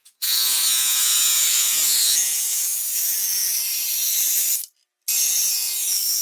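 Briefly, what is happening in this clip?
Cordless drill driving a homemade jigsaw attachment, its blade sawing through a white panel.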